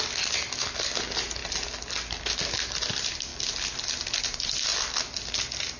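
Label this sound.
packaging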